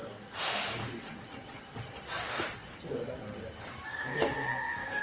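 Insects trilling steadily at a high pitch, with two short rustling noises about a second and two seconds in. A thin high tone comes in near the end.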